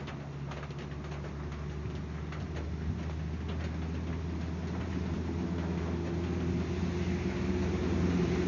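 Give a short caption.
A motor engine passing by.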